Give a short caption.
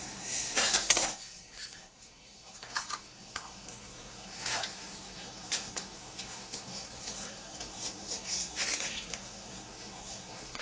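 Plastic Play-Doh tubs clicking and tapping as they are picked up and stacked on a tabletop. Light clicks are scattered throughout.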